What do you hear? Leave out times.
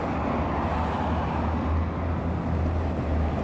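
City street traffic with electric trolleybuses pulling through an intersection.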